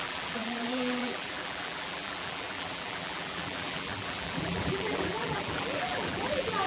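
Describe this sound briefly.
Heavy downpour: a steady hiss of rain falling.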